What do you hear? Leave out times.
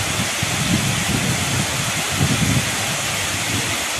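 Waterfall pouring into a rock pool: a steady, even rush of falling water.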